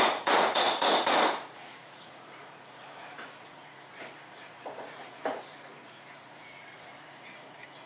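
Hand work at a workbench: five quick, loud strokes in about a second and a half, followed by a few faint clicks and taps.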